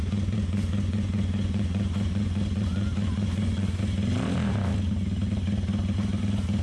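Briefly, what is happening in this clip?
Motorcycle engine idling through a newly fitted aftermarket exhaust, loud and mostly steady.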